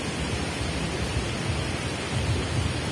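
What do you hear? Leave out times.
Steady rushing of wind through young oil palm fronds, with an uneven low rumble of wind on the microphone.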